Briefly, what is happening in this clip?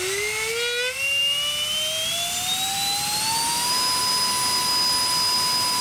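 64 mm electric ducted fan (Haoye housing, five-blade rotor) driven by a GoolRC 2948 4800kv brushless inrunner on a 4S battery, run up on a thrust stand.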